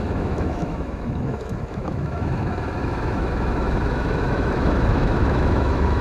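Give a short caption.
Motorcycle engine running while being ridden.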